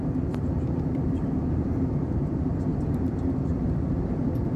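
Steady cabin noise inside an Airbus A321 on descent: the rush of airflow and the drone of its IAE V2500 engines, with a steady hum underneath. A faint click about half a second in.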